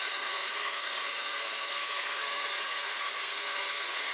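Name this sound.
angle grinder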